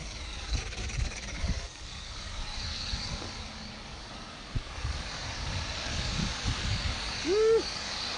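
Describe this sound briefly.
Corded angle grinder with a 60-grit sanding disc running against a boat hull, a steady grinding noise with a faint high whine, sanding off old antifouling paint before priming.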